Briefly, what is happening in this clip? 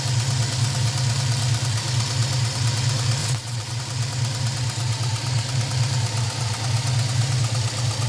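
A 1993 GM LT1 5.7-litre small-block V8 idling steadily, with a lifter tick that the owner put down to running thin 5W-30 oil.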